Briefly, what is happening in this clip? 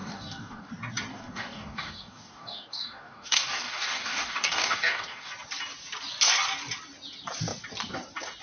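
Hand pruning shears snipping dormant grapevine canes in sharp clicks.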